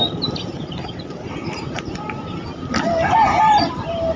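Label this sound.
bird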